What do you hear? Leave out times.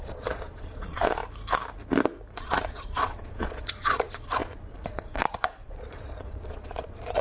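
A person biting into and chewing hard ice, a thin frosted disc frozen in a mould, making rapid, irregular crunches one after another.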